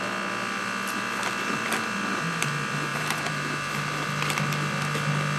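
A steady machine-like hum whose low tone steps down in pitch about two and a half seconds in, with a few faint clicks.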